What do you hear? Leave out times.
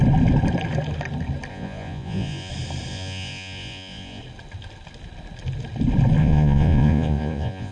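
Scuba diver breathing through a regulator underwater.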